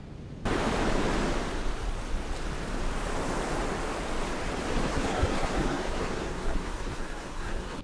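Breaking surf rushing over the shore: a loud, even hiss that swells and ebbs with the waves. It starts abruptly about half a second in and cuts off abruptly near the end, over a faint low rumble.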